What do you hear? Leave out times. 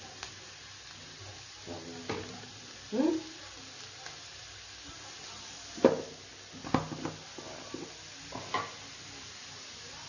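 Chopped onions sizzling steadily in hot oil in a metal kadai.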